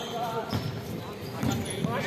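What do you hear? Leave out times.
Basketball bouncing on a hardwood gym floor with players' shouts and calls, echoing in a large sports hall.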